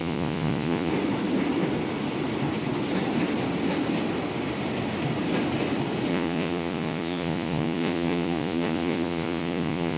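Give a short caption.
Electric commuter train running through the station platform: a steady rolling rumble of wheels on rail that slowly fades.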